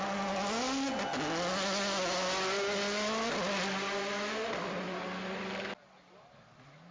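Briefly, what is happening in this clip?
Rally cars at full speed on a gravel stage, engines revving up and down through the gears as they pass close by. There are two loud passes, and each one cuts off suddenly.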